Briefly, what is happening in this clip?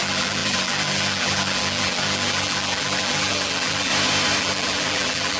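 Corded power saw running steadily as it cuts through an OSB board to size.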